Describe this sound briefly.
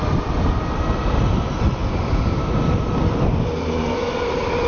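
Onboard sound of an electric go-kart racing: the motor's whine rises and falls in pitch with speed over a steady rumble of tyres and wind.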